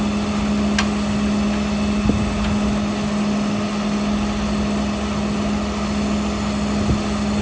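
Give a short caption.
A heavy machine runs at a constant speed with an even, low drone, over which sharp metal-on-metal clanks come in short runs.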